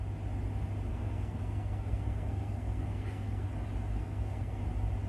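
Steady low background hum with a rumble beneath it, and a faint click about three seconds in.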